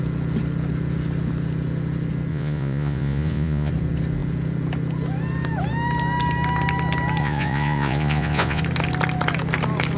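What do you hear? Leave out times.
Hoofbeats of a pair of carriage horses trotting on grass, under a steady low hum.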